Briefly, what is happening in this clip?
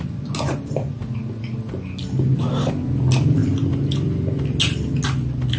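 Close-up chewing of a mouthful of rice and soto betawi meat, with a metal spoon scooping and clinking against a plate, several sharp clinks standing out.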